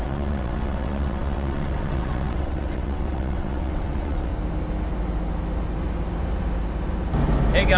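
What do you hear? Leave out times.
Steady road and engine rumble inside the cab of a gas Class A motorhome cruising on a highway, with no changes in pace.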